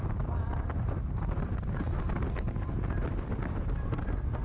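Wind rushing over the microphone of a camera mounted on a moving Harley-Davidson Ultra Limited, with the motorcycle's V-twin engine running steadily underneath.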